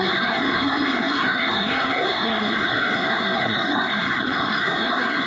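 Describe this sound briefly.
White-water river rapids rushing over rock: a steady, dense wash of water noise.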